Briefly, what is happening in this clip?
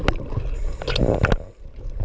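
Muffled underwater sound from a camera housing on a scuba dive.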